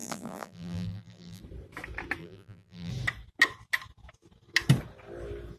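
Scattered sharp clicks, taps and light knocks of hands and parts being handled at a car engine's oil filler after topping up the oil, with a louder knock about four and a half seconds in.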